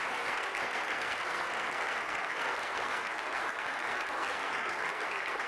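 Audience applauding at the end of a talk: steady, dense clapping from a full room.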